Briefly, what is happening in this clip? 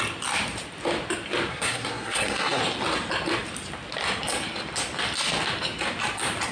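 Close-miked chewing of raw bird's eye chillies and fried rice.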